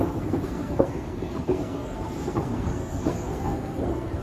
Sound effects > Other mechanisms, engines, machines
MACHEscl-Samsung Galaxy Smartphone, CU Escalator, Running, Looped Nicholas Judy TDC
An escalator running. Looped. Recorded at Macy's in Short Pump Town Center.